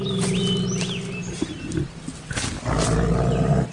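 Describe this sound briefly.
A sleeping brown bear snoring in long, low breaths.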